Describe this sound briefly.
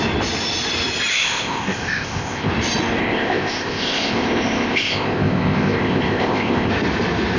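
Freight train of flatcars loaded with waste containers rolling past at close range: steady rumble of steel wheels on rail, with repeated clicks over rail joints and intermittent high-pitched wheel squeal.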